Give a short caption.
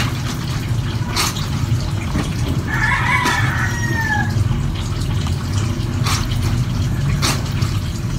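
Clothes being hand-washed in a basin of water: wet cloth scrubbed and wrung, with splashing and drips, over a steady low hum.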